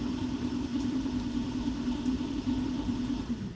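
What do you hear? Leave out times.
Small DC motor belt-driving a drill chuck, running with a steady hum.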